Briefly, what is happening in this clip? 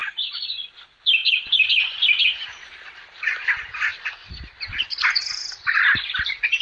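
Many small birds chirping and chattering at once, short calls and trills overlapping almost without a break.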